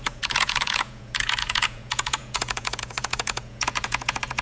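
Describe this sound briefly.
Fast, continuous typing on an Akko 5075S gasket-mount keyboard with unlubed stock Strawberry Milk linear switches and PBT Cherry-profile keycaps, with a few brief pauses. The board's stock sound has a slight hollowness, which the typist puts down to the gasket-mounted case.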